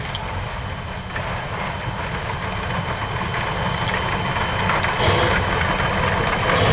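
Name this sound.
steam train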